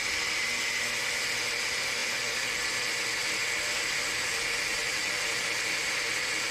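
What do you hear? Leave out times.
Scattered light clicks and knocks.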